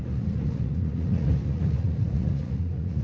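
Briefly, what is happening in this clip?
Interior ride noise of a moving BKM 802E Belkommunmash electric transit vehicle: a steady low rumble from the running gear and road, with scattered brief rattles and clatters.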